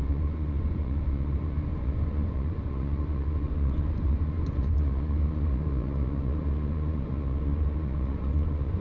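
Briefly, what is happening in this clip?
Road and engine noise heard inside a car's cabin at highway speed: a steady low rumble.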